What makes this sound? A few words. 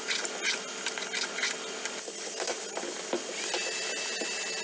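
vegetable peeler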